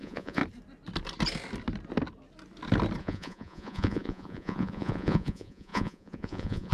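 Small hard plastic toys clicking and clattering against each other in an irregular run of knocks, as a box of My Little Pony figures is rummaged through by hand.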